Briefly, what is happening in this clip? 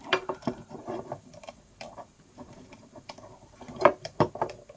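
Irregular small plastic clicks and rubbing as a toy lightsaber is worked into a plastic action figure's hand.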